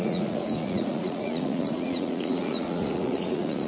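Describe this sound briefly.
A steady, high-pitched chorus of crickets and other insects chirping over a soft low background noise.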